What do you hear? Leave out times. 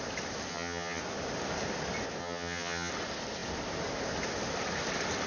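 Seawater lapping and trickling in a shallow rock pool close by, with surf breaking on the shore behind: a steady hiss of moving water.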